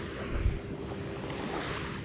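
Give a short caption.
A steady low drone, like a distant motor.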